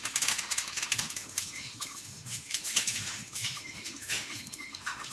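Curry chicken cooking in a pot on the stove: a soft sizzling hiss with many small, irregular crackles and pops.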